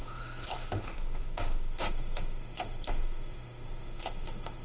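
Scattered sharp clicks from a computer mouse and keyboard at an irregular pace, about ten of them, over a steady low hum.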